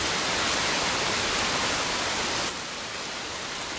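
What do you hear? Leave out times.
Heavy rain pouring down in a dense, steady hiss.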